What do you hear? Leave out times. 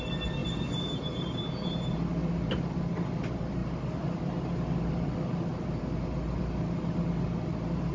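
Metro-North M7A electric multiple-unit train pulling into the platform with a rumble of wheels on rail and a high whine that holds steady.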